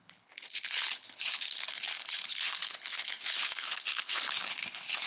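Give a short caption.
Foil trading-card booster pack being torn open and its wrapper crinkled.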